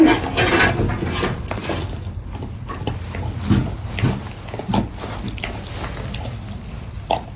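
Great Pyrenees puppies stirring in straw: a brief whimper in the first second, then soft rustling with a few scattered sharp clicks.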